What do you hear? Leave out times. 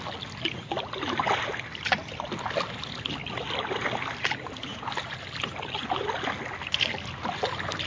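Water splashing and dripping from a kayak paddle as it dips on a calm river, a continuous irregular patter of small splashes and trickles around an inflatable kayak.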